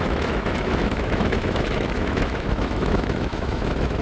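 Steady road and wind noise of a car driving across a bridge, heard from inside the car: an even low rumble with wind rushing over the microphone.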